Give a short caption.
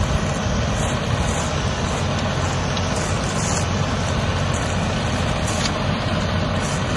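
Massey Ferguson 4707 tractor's diesel engine running steadily under load while it pulls a disc harrow across a sandy field.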